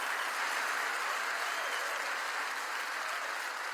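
A large congregation applauding, a steady dense clapping that eases off slightly toward the end.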